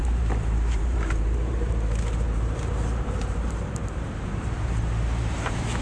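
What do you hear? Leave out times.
Steady low outdoor rumble, with a few faint clicks and rustles as a plastic poly bag of soil is handled and peeled open.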